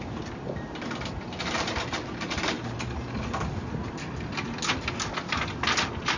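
Steel chain clinking and rattling as it is unhooked from the brackets of a folding wooden countertop and let hang. The clinks come in clusters, about one to two and a half seconds in and again about four to six seconds in, over a steady background hum.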